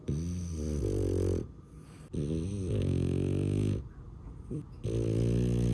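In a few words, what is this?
dog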